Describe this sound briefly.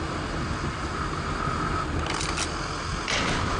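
Motorcycle riding at speed, its engine and the wind rumbling on the mic.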